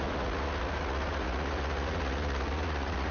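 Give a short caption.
Paramotor engine running in flight, heard through wind noise on the microphone.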